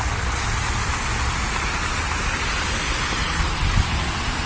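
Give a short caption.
Water jets of a park fountain splashing steadily into the stone basin, making an even, rain-like hiss, with a few brief low bumps.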